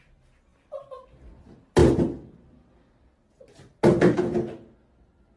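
Hollow thuds and bangs against the side of a bathtub as a small puppy jumps up and paws at it: one about two seconds in, a quick cluster about four seconds in, and another near the end. A brief high whine comes about a second in.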